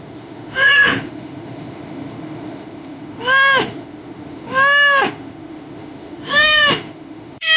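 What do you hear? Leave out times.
A kitten mewing over and over: high-pitched calls that rise and fall in pitch, about twenty of them with short pauses between.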